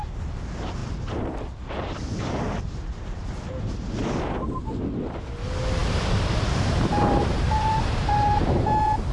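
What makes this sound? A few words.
wind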